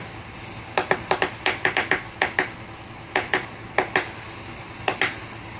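Push buttons on a FrSky Taranis X9D radio transmitter clicking faintly, about twenty short clicks, many in quick pairs, as the keys step through a menu setting.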